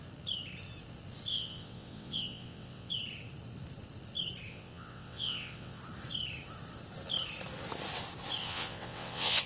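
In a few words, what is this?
bird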